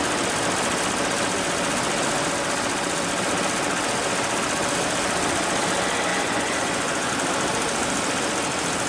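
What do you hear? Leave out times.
HIGHTEX 7201 single-head, 12-needle computerised embroidery machine running steadily as it stitches lettering onto hooped fabric, the needle working in a fast, even mechanical rhythm.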